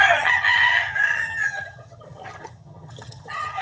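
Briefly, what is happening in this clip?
Gamecock roosters crowing: two long crows.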